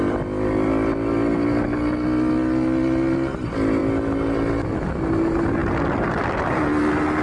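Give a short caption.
Bajaj Pulsar NS200's single-cylinder engine through a custom exhaust, pulling under load while riding.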